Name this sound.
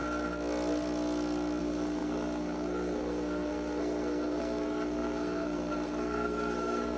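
espresso machine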